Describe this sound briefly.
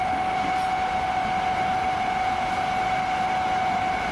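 Steady whine over even fan-like rushing from locomotives standing at the station, with two constant tones.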